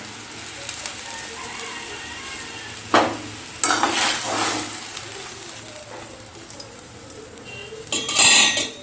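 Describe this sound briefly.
Water with fried onion and spices heating in an iron kadhai on a gas stove, with a faint steady sizzle, not yet at the boil.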